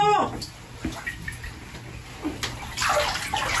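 Bathwater sloshing and splashing as a person rises from a full bathtub in a soaked dress. It begins faintly and builds from about three seconds in.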